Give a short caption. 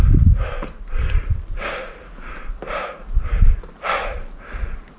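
A person breathing hard in quick, regular breaths in and out, with the effort of scrambling up rock.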